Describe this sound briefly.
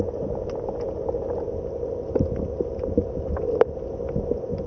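Underwater ambience in the sea.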